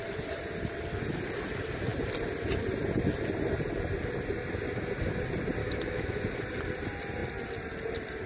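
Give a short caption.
Riding an electric kick scooter: wind buffeting the microphone over the rumble of the small wheels on a concrete path, with a steady whine from the scooter's electric motor.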